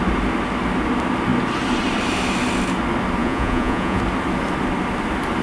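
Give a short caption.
Steady background noise with a low rumble and a faint hum, no speech.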